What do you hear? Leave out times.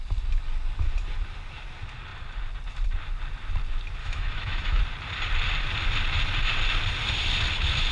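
Mountain bike descending a dirt trail at speed, heard on a bike-mounted camera: wind buffets the microphone with a low rumble, under the tyres and drivetrain rattling and hissing.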